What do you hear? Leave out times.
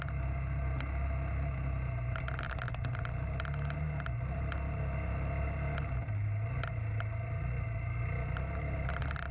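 Suzuki Quadrunner LT300 ATV's single-cylinder four-stroke engine running under way, its pitch rising and falling a little with the throttle, with scattered knocks and rattles from the machine jolting over the bumpy dirt trail.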